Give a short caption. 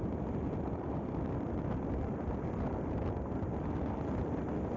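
Wind buffeting the microphone over the steady rumble of a vehicle travelling along a rough road.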